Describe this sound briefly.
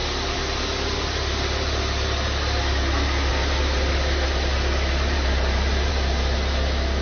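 2013 Lincoln MKZ's 2.0-litre four-cylinder engine idling steadily, a low hum under a constant hiss.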